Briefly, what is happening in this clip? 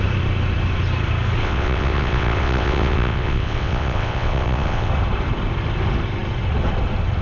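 Honda Super Cub C125's 125 cc single-cylinder four-stroke engine and exhaust running under way.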